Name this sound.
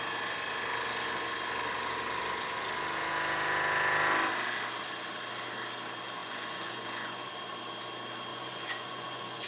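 milling machine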